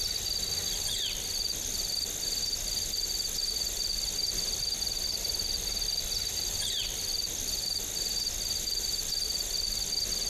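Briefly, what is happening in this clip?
Crickets and other insects trilling: steady high-pitched trilling with one insect pulsing in a rapid, even rhythm.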